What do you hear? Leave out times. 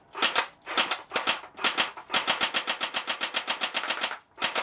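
Well D-90F battery-powered airsoft gun, a P90 replica, firing on full auto: a rapid, even clatter of shots. It comes in several short bursts.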